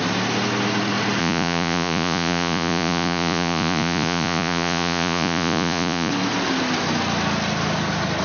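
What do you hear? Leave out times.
Riding lawn mower engine running steadily.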